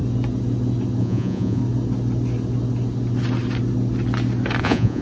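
A steady low hum in the room, with a few faint rustles of Bible pages being handled about three and four seconds in.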